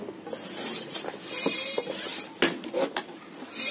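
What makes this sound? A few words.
bicycle pump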